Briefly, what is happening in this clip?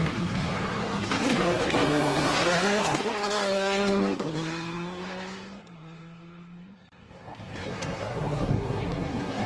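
Rally cars' engines revving hard as they pass at speed, four passes one after another, the pitch climbing and dropping in steps with the gear changes.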